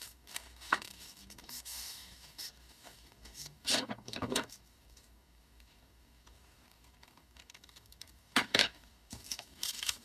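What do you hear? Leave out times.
Paper being handled: sheets rustling and sliding against each other on a craft mat in irregular bursts, with a few sharp taps.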